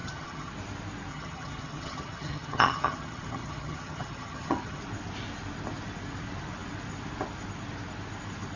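Hands mixing crumbly flour and mashed potato in a glass bowl, with a few light knocks against the glass, the sharpest a double knock about two and a half seconds in.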